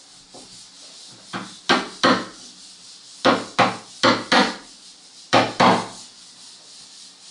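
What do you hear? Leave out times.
Hammer driving a wood chisel into the edge of a wooden door, cutting the mortise for a lockset's latch: runs of quick sharp taps in bursts, with short pauses between.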